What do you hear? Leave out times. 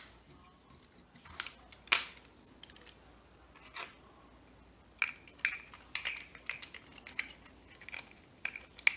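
Sharp plastic clicks and cracks from a 3D-printed twist-lock clamp being worked by hand and a crushed bottle cap being pried from its jaws.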